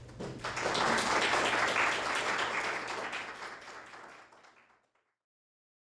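Audience applauding, breaking out about half a second in, then fading and cutting out about four and a half seconds in.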